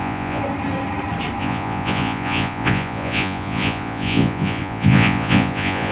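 A cricket chirping steadily, a high even pulse about three times a second. Over it come soft rustles and taps as galash (phyllo) sheets are handled on a metal tray and brushed with ghee, a little louder about four and a half seconds in and near the end.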